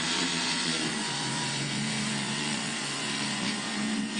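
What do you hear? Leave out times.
Boat's engine running steadily under way: a constant low hum over a broad hiss.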